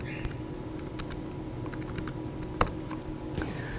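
A few faint, scattered clicks of a computer keyboard, with one louder click about three-quarters of the way through, over low room hum.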